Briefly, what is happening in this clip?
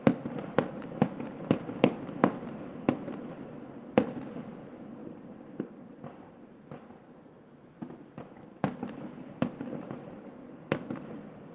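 Aerial fireworks shells bursting.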